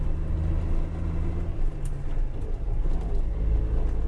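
Ford L9000 dump truck's diesel engine running, heard from inside the cab. Its note drops about halfway through as the truck eases off.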